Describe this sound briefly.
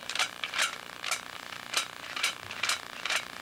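Sewer inspection camera on its push cable being worked through a drain trap.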